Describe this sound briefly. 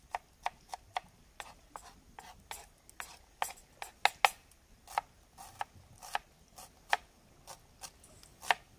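Knife chopping an onion: sharp, irregular knocks of the blade on the cutting surface.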